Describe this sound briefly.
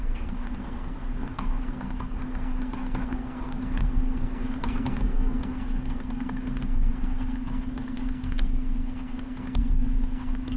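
Stylus tapping and clicking on a tablet screen while handwriting, a string of irregular light clicks over a steady low electrical hum.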